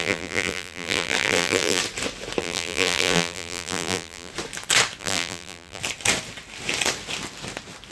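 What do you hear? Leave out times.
Plastic bubble wrap crinkling and tearing as it is pulled off a boxed vinyl figure, in bursts.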